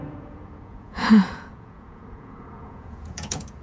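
A woman sighs once about a second in, a short breathy exhale. Near the end there are a few light clicks of clothes hangers knocking on a closet rail.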